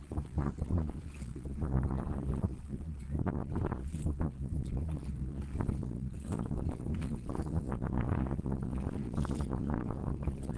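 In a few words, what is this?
wind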